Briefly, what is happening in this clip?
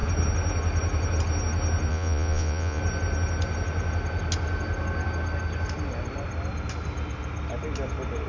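Cable train of reel flatcars and a caboose rolling slowly along the track.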